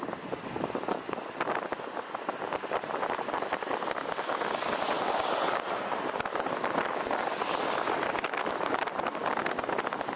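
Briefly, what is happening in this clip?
Continuous road and wind noise of a moving vehicle, swelling and fading, with several gusty surges of wind.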